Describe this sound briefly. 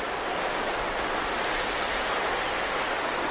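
Steady rush of a mountain creek running over rocks in shallow rapids.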